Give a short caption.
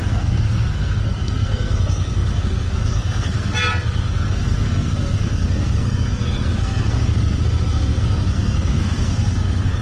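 Steady low rumble of wind and a motorcycle engine on the move, a Royal Enfield Interceptor 650 parallel twin.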